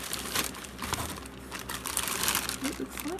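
Clear plastic goodie bag of small toys crinkling and rustling in irregular bursts as it is picked up and handled.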